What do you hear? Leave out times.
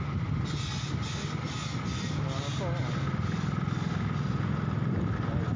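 A motorcycle running while on the move, with steady wind noise over the microphone.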